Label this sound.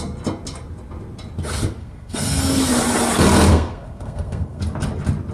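cordless drill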